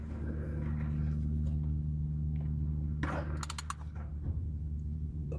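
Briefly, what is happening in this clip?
Irregular metallic clicks and clinks of a combination wrench working a bolt on the underside of a car, over a steady low hum.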